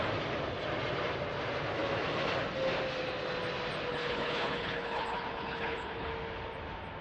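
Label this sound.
jet airliner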